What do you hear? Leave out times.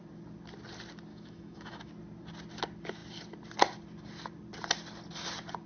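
Shredded paper packing rustling and crinkling in a clear plastic deli cup as a hand digs into it, with a few sharp clicks of the plastic.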